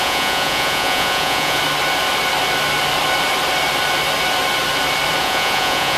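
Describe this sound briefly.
HP ProLiant DL380p Gen8 server's six system fans running at high speed during POST and boot, a steady loud rush with several whining tones, not yet ramped down to idle.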